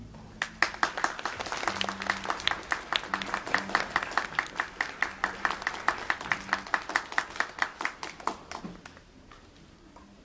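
Applause with one person's close, evenly paced handclaps standing out, about five a second, dying away about eight and a half seconds in.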